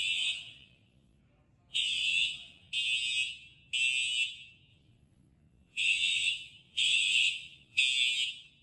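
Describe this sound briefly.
Simplex TrueAlert horn strobes sounding the temporal-3 evacuation signal: three horn blasts, a pause.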